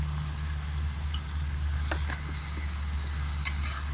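Diced raw meat going into a pot of tomato stew simmering over a wood campfire, with a steady sizzle. There are a few sharp clicks of a spoon against the plate or pot about two seconds in and again a little later.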